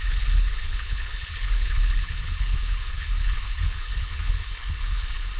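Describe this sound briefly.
Water from a small winter waterfall spilling over a dam wall into a pool, a steady rushing hiss, with an uneven low rumble underneath.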